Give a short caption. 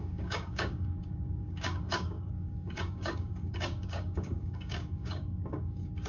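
Hydraulic shop press being pumped down, its ram pressing a VSS speedo ring gear onto a Honda K-series differential.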